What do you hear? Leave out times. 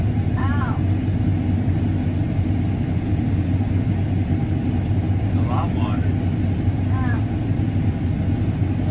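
Farm tractor's diesel engine running at a steady speed, heard from inside the closed cab as an even low drone.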